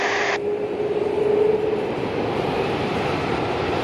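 Jet airliner engine noise: a steady rushing, with a single tone that rises slightly and fades out about two seconds in. Air-traffic-control radio hiss cuts off abruptly just over half a second in.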